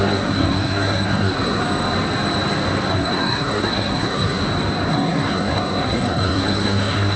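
Snack-pellet extrusion line running: steady machine noise with a strong low hum and a thin, steady high whine over it.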